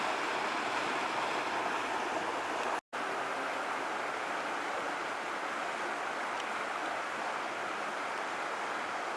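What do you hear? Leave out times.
Mountain stream rushing over rocks: a steady wash of running water.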